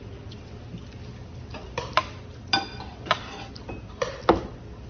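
Metal spoon clinking and scraping against ceramic dishes during a meal: a run of sharp clinks starting about one and a half seconds in, some ringing briefly.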